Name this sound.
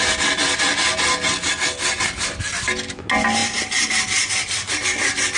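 wire brush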